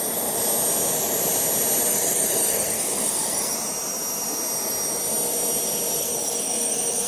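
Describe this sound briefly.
Home-built Kamps gas turbine running on kerosene: a steady rush of noise with a whine.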